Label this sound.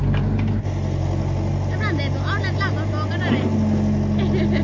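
excavator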